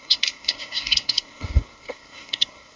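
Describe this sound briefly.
Typing on a computer keyboard: irregular runs of key clicks, with a few dull knocks among them.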